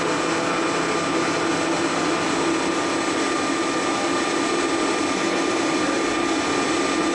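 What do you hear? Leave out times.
CNC lathe's live-tooling spindle milling a hexagon part: a loud, steady machining whir with a few constant high tones.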